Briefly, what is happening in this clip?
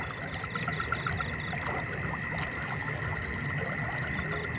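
Water trickling in a muddy field ditch under a steady, high-pitched drone of night insects.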